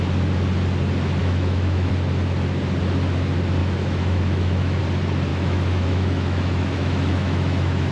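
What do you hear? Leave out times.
Harbour ferry's engines running with a deep, steady hum, under the constant rush of the wake churning behind the stern.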